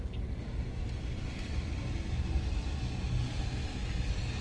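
Steady low background rumble of room noise, with a faint hiss joining about a second in.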